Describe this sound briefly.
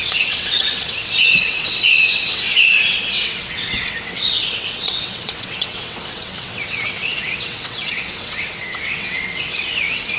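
Several songbirds chirping and singing in short, overlapping phrases.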